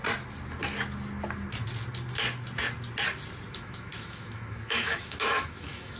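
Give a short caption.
Kitchen knife chopping mushrooms on a cutting board.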